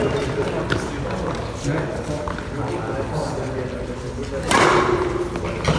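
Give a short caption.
Badminton rally: rackets hitting a shuttlecock in a string of sharp cracks.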